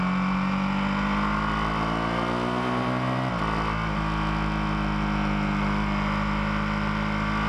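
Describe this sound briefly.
Ducati 1299 Panigale S's L-twin engine under way at speed, its note rising and falling with the throttle.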